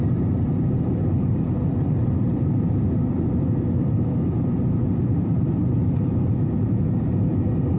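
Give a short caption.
Steady cabin noise of an Airbus A321-211: a loud, even rush from its CFM56 jet engines and the air around the fuselage, with a few faint constant tones running through it and no change in level.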